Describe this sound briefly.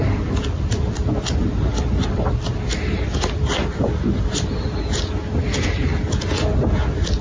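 Paper pages of a softcover book being turned by hand: faint, irregular rustles and soft paper clicks.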